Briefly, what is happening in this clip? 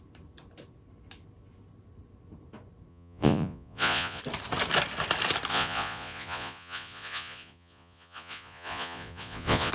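Plastic food packaging crinkling and rustling as packs of dried goods are handled and slid into a plastic storage basket.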